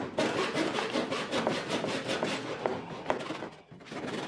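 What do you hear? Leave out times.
Hand saw cutting by hand into a solid hardwood block, rapid back-and-forth strokes rasping through the kerf. There are a few short pauses between runs of strokes.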